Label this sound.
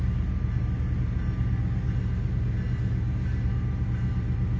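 locomotive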